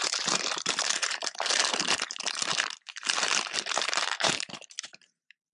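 Clear plastic bag crinkling as hands unwrap a baitcaster reel spool from it, in crackling bursts with a short break about two and a half seconds in, stopping about four and a half seconds in.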